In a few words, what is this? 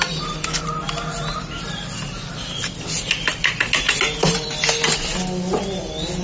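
angle grinder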